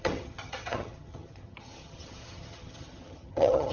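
A few light knocks and clatters of plastic play equipment being handled and set down on a padded floor, in the first second. Near the end a louder, short, low humming voice-like sound begins.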